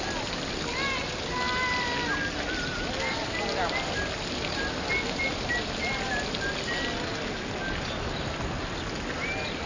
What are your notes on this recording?
Water recording made during World Listening Day.